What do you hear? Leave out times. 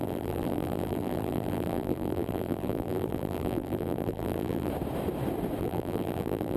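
Steady rush of wind and road noise from a car cruising at highway speed, picked up by a camera mounted on its hood.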